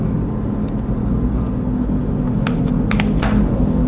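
A small wooden cigarette box being handled and closed, with four light clicks about three seconds in, the last the loudest, as its magnetic parts snap shut. A steady low hum runs underneath.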